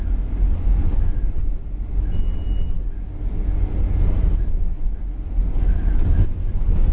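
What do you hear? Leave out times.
Scania OmniCity N230UD double-decker bus heard from the upper deck while driving: its diesel engine and drivetrain rumble low, with the engine note rising a couple of times as it picks up speed, over body rattles and road noise.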